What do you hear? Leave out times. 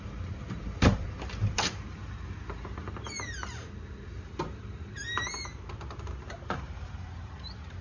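Loud, steady street traffic noise with a vehicle engine rising in pitch as it speeds up. It cuts off suddenly to a quieter background of scattered clicks, knocks and a few short squeaks.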